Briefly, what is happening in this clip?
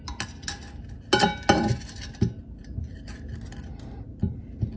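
A steel snap ring and metal clutch-drum parts of a 4L60E transmission being worked by hand, giving scattered metallic clinks and clicks.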